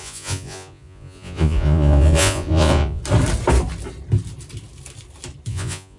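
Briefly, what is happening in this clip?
Plastic cling film crackling and crinkling as it is handled and rolled tight on a countertop.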